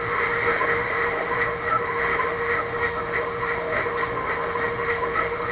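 Electric HVAC vacuum pump running steadily, pulling a vacuum on a mason-jar chamber that draws brake fluid from an opened caliper bleeder screw.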